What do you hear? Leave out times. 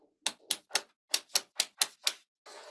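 Small magnetic balls clicking sharply as they snap onto a model built of magnetic balls, in quick runs of clicks.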